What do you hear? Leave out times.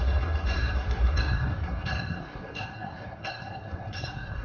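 Diesel locomotive's engine running with a deep pulsing rumble while moving slowly in a rail yard.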